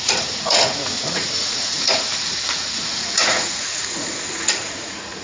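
Meat sizzling on a hot barbecue grill plate, a steady high hiss. About five sharp clacks stand out at irregular intervals.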